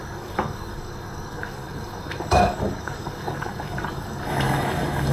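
Red silicone spatula stirring thin chicken and chana daal in a nonstick saucepan: soft wet sloshing and light clicks, with one sharp knock about halfway through. The stirring gets louder near the end.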